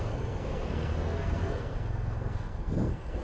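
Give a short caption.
Motorcycle engine running at low speed under steady wind rumble on the camera's microphone.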